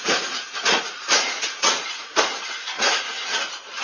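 A wire bird cage being stomped flat under boots: repeated jumps land on it about twice a second, each a crunching clank and rattle of bending wire.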